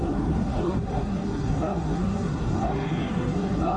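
Steady low hum of city traffic with scattered voices of a crowd of onlookers.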